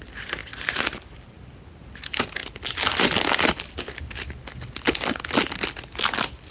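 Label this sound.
scissors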